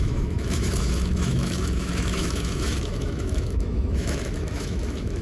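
Plastic bread bag crinkling in short rustling spells as hands untwist its tie and open it, over a low steady background rumble.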